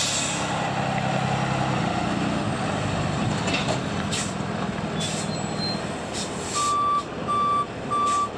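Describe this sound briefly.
Freightliner M2 box truck's Cummins ISB 6.7-litre six-cylinder diesel running.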